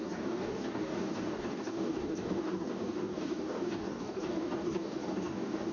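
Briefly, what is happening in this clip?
Shay geared steam locomotive under way, heard from inside its cab: a loud, steady drone with a fast run of regular ticks over it.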